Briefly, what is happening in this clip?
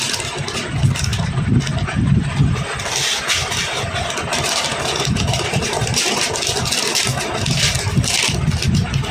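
Foil and plastic snack wrappers crinkling and tearing as they are opened by hand, in many quick irregular crackles, over a steady low background rumble.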